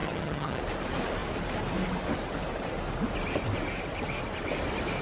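Water splashing and churning steadily as an elephant wades through a river.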